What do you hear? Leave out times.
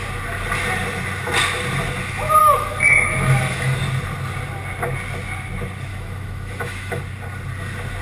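Ice hockey rink ambience: the steady hum of the arena with scattered knocks and clacks of sticks, puck and skates on the ice.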